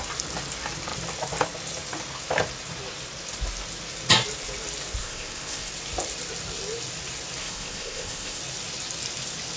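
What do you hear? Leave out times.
Pangasius fillets sizzling steadily as they fry in oil in a pan, with scattered sharp clinks and knocks of kitchen utensils.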